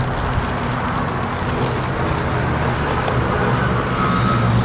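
Steady low mechanical hum, with faint light clicks in the first three seconds.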